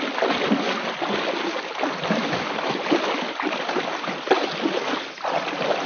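Shallow creek water splashing and churning in a steady, irregular patter as a person wades through it, pulling a canoe over the shallows.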